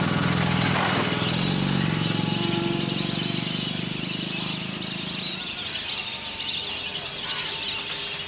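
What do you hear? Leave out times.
A large flock of wild ducks calling: a dense, continuous chatter of many high whistles and chirps.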